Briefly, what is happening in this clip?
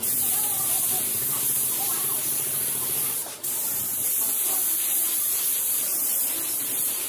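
Compressed-air spray gun with a gravity-feed metal cup spraying paint: a steady high hiss, broken by short breaks several times as the trigger is let off between passes.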